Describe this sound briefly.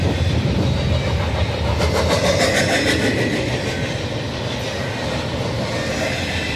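Double-stack container cars of a long freight train rolling past close by: a steady rumble of steel wheels on rail with scattered clicks and thin squealing tones.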